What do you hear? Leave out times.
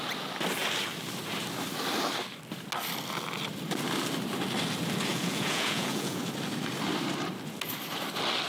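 Snowboard sliding and carving over packed snow, a steady scraping hiss that swells and eases with each turn, with occasional sharp clicks.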